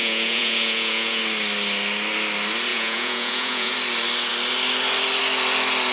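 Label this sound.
tractor engine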